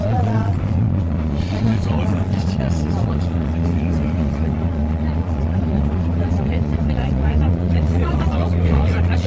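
Steady low rumble of a passenger train running along the track, heard from inside the carriage, with faint voices in the background.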